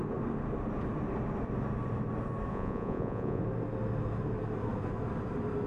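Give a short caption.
Toei 6300 series subway train with Hitachi GTO-VVVF traction, heard from inside the car.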